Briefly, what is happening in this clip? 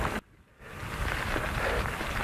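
Mountain bike tyres rolling over a loose gravel track on a climb, a steady crunching hiss dotted with small crackles and ticks of stones.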